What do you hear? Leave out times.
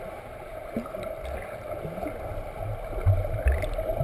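Swimmer doing front crawl heard through a submerged camera in a pool.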